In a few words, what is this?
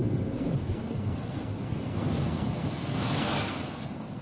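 ocean waves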